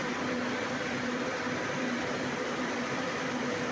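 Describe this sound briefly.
Rolling mill machinery at the cooling bed and roller table running: a loud, steady mechanical rumble with a constant low hum.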